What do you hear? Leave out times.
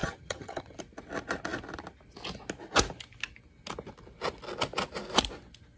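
Utility knife cutting through the packing tape and cardboard seams of a shipping box: short scraping strokes broken by many sharp clicks and crackles.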